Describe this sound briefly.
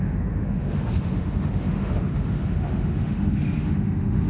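Wind on the microphone over gentle surf in shallow water, with a steady low hum underneath.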